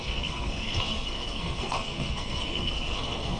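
Oracle cards being shuffled by hand: a few soft card clicks over a steady background hiss.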